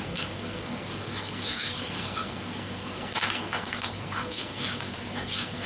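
Felt-tip marker scratching across paper in short, irregular strokes as words are written; faint.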